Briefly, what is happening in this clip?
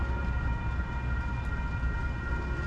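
Locomotive air horn sounding one long, steady blast, several tones held together as a chord, over the low rumble of an approaching train.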